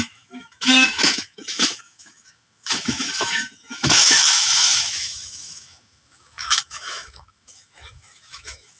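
A pole sickle cutting at an oil palm, with sharp scraping and cutting strokes. About three and a half seconds in comes a loud crash as cut growth falls from the palm to the ground, its rustle dying away over a couple of seconds.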